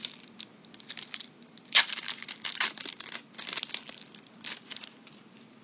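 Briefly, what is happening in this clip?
Plastic wrapper of a 1990 Score football card pack crinkling and crackling as it is torn open by hand. The crackles come in a busy run.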